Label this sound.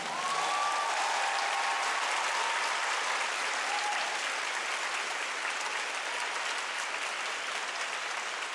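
audience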